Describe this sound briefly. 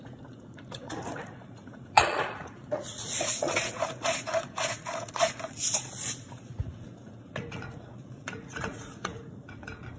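Kitchen clatter of pots and utensils: scattered single clinks and knocks over a steady low hum.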